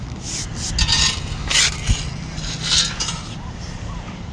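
Short scuffing and crunching noises in dry beach sand, several in a row at uneven intervals, from feet in flip-flops and a metal detector coil moving over the sand.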